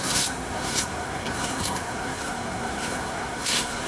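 Footsteps and handling noise from a man picking up a rebar-tying tool: a handful of short scuffs and clicks, about five in four seconds, over a steady faint hum.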